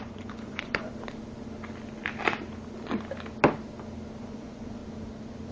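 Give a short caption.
Handling of plastic shipping bags and packaging.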